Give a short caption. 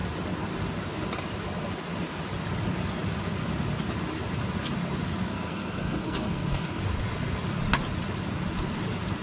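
Spoons clicking lightly now and then against ceramic plates during a meal, over a steady background hiss.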